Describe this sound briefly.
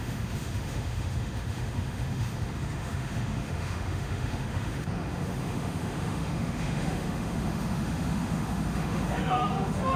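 Steady low rumble of street traffic and vehicle engines.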